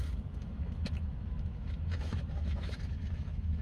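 Corn dog wrapper being unwrapped and crumpled in a car cabin: a few faint crinkles and ticks over a steady low hum.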